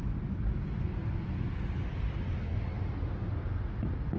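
Steady low outdoor rumble, then two sharp booms of distant aerial firework shells exploding, about a third of a second apart near the end.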